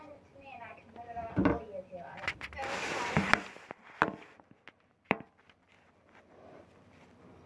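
A child's voice saying "thank you", then a loud rustle and a few sharp clicks and knocks as a phone camera is handled and swung around.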